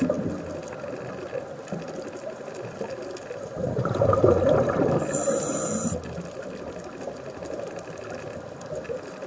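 Scuba diver's regulator breathing underwater: a bubbling burst of exhaled air about three and a half seconds in that ends in a brief high hiss, with quieter water noise between breaths.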